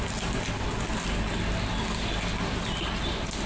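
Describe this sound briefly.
Close-up mouth sounds of eating ripe palmyra palm fruit: faint wet sucks, smacks and small clicks as the soft, fibrous orange pulp is bitten and sucked off the fibres, over a low steady hum.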